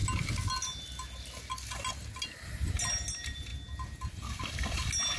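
Neck bells on water buffalo clinking now and then as the animals move, with short, high ringing tones over a low rumble.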